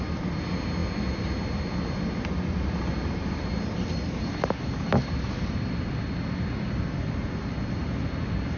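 Cabin noise of a Boeing 787 Dreamliner landing: a steady low rumble of engines and airflow, with two sharp knocks about half a second apart in the middle as the wheels touch down.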